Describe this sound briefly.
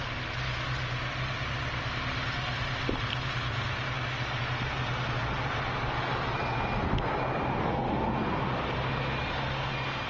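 Fire brush trucks' engines running steadily.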